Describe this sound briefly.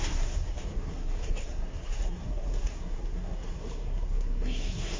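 Alexander Dennis Enviro500 MMC double-decker bus's diesel engine and drivetrain running, heard from inside on the upper deck.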